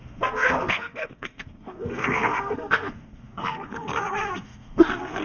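Small dog making a play growl, a wavering gargling noise in about four bouts, while being roughhoused by hand.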